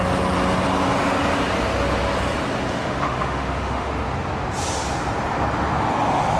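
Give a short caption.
Road traffic on a city street: vehicles pass.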